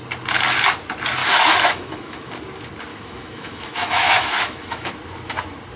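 German Shepherd puppy's paws scratching and digging at a doormat on a concrete floor, in four short scratchy bursts of about half a second each.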